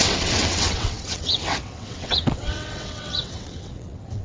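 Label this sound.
livestock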